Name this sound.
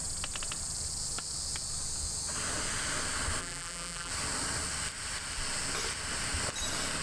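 fire blowing pipe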